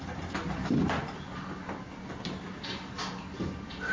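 One short low thump about a second in, with a few faint knocks around it and a steady low hum, from a man doing sit-to-stand squats off a high chair while holding wall bars.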